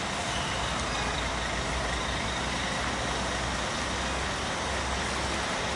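Sleeper coach's 425 hp diesel engine running as the coach moves slowly at low speed, a steady low rumble.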